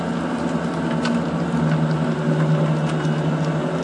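Mini excavator's diesel engine running with a steady hum, swelling slightly about two seconds in, with a few faint clicks.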